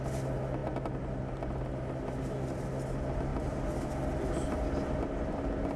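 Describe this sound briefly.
Car cabin noise while driving: the engine and tyres make a steady hum with a constant low drone, heard from inside the car.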